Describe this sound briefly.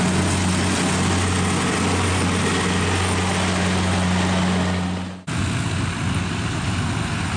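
Kubota DC70 combine harvester's diesel engine running steadily under load as it cuts standing rice.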